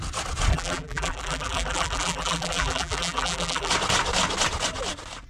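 Onion being grated on a metal box grater: quick, even rasping strokes in a steady rhythm that stop abruptly near the end.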